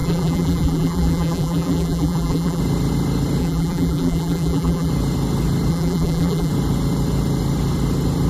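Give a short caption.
An engine idling steadily, a low even rumble that does not change.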